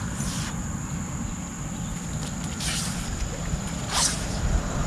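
Outdoor ambience with a low wind-like rumble and a faint steady high whine, broken by three short scraping rustles, the last about four seconds in and loudest.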